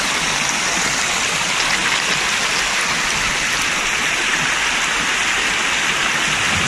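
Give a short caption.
Shallow water running steadily over a shingle beach's pebbles, with a few short sharp clicks and splashes.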